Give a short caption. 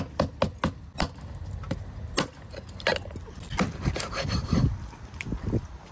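Meat cleaver chopping raw chicken on a wooden chopping board: sharp knocks of the blade through meat and bone into the wood.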